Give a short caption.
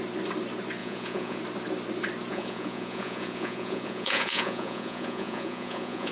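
Aquarium sponge filter bubbling with a steady low hum from its air supply, with faint ticks of bubbles and water.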